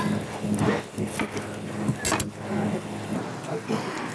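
Kitchen work sounds: two sharp knocks of utensils or cookware, about a second and a half and two and a half seconds in, over a low steady hum that stops a little after three seconds.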